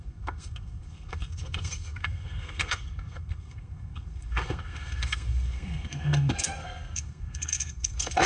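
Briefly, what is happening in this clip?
Scattered small metallic clicks, taps and rattles as a steel bolt is worked by hand through the slot of the 2.0 EcoBoost intake manifold and started in its hole, knocking against plastic hoses and parts.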